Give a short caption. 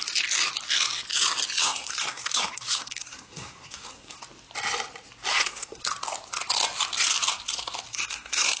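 A dog crunching and chewing hard, dry rusk, in runs of crisp crunches with short pauses between.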